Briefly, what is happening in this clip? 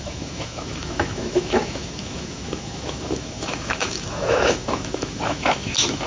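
A person chewing a mouthful of crunchy pounded cucumber salad close to the microphone.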